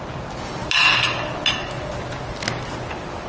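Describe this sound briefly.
Tableware clinking while eating: a metal spoon knocking against a ceramic plate and a glass bowl being handled and set down. There are a handful of sharp clinks.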